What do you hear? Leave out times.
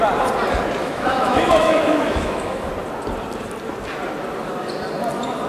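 Dull thuds of boxers' footwork and punches in a ring, under background voices calling out in a large hall.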